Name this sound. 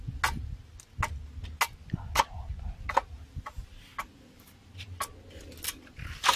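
clicks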